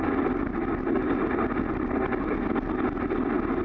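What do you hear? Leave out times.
Steady rushing noise of a four-dog husky sled moving at speed over a snowy trail: the sled running over the snow, with wind on the microphone, muffled inside the camera's waterproof case.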